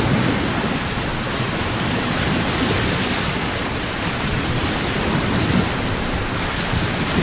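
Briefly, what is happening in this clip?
Sea-and-wind ambience.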